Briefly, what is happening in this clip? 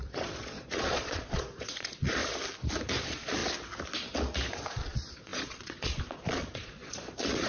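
Thick glossy slime mixed with clay being stretched, folded and pressed by hand, giving sticky crackling and clicking, with a few short pauses.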